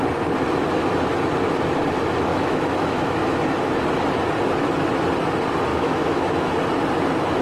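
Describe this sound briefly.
Steady cabin noise inside the cockpit of a Cessna Citation Encore business jet in flight: a constant rush of airflow and twin turbofan engine noise, unchanging throughout.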